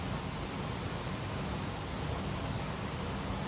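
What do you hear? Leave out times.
Gravity-feed air spray guns hissing steadily as they spray paint in a paint booth.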